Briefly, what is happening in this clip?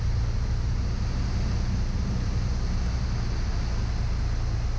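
Piper Cherokee 180's four-cylinder Lycoming engine and propeller droning steadily, heard from inside the cabin on final approach, with some rush of air.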